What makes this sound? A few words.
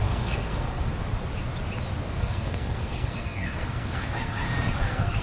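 rooster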